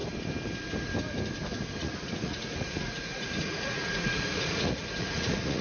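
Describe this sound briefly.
Aircraft ramp noise beside a parked jet: a steady high turbine whine over a rough low rumble, with wind buffeting the microphone.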